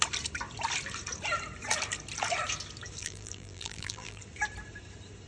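Water splashing and dripping in a stainless steel stockpot as raw chicken pieces are dunked and swished around by hand, in irregular short splashes.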